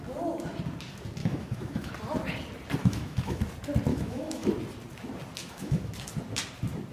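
Hoofbeats of a horse cantering under a rider on soft, churned dirt arena footing, an irregular run of dull strikes.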